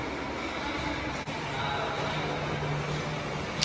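Steady indoor ambience: a low mechanical hum with background hiss, the hum growing stronger about one and a half seconds in, and a short click near the end.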